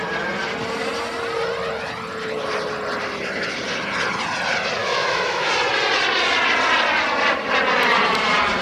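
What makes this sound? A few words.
model jet turbine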